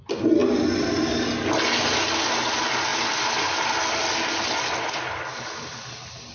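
Commercial toilet with a chrome flushometer valve being flushed: a sudden loud rush of water starts just after the handle is kicked down, runs steadily for about five seconds, then tapers off as the valve shuts.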